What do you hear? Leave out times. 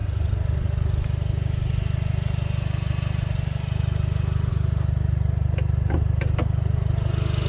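Alfa Romeo 159 TBi's 1.8-litre turbocharged four-cylinder engine, fitted with a full custom exhaust, idling steadily. A few sharp clicks and knocks sound over it.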